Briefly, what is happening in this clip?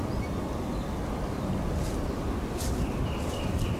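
Woodland outdoor ambience: a steady low rumble.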